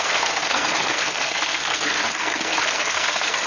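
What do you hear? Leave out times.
Water pouring from a pipe into a large metal basin of chili peppers as they are rinsed by hand.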